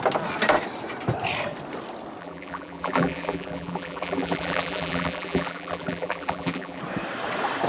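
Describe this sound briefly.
Wind on the microphone and water noise around a small open boat at sea. Three sharp knocks stand out.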